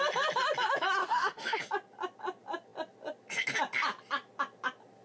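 A baby and a woman laughing together: a fast run of cackling laughs, then shorter, quieter laugh pulses that fade out near the end.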